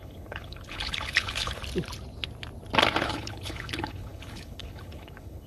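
Hands sloshing and splashing in shallow muddy water while scooping up snails, with scattered small clicks; a louder splash comes about three seconds in.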